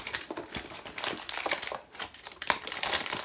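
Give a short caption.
Packaging of a Highland Mint NHL trading-coin pack being handled and opened: a quick run of small clicks and taps, a brief pause.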